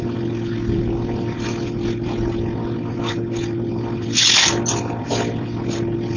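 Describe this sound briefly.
An engine running steadily with an even hum.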